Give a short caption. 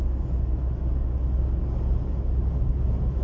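Steady low rumble of a car driving on the road, engine and tyre noise heard from inside the cabin.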